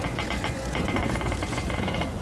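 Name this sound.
keyboard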